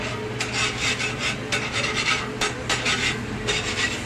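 Spatula scraping and stirring in a frying pan on a gas stove, in quick irregular strokes, over a steady low hum.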